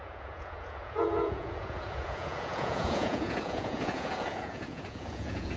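Amtrak passenger train sounding one short horn blast about a second in, then passing at speed, the wheel-on-rail noise swelling to a peak midway and fading as the train goes by.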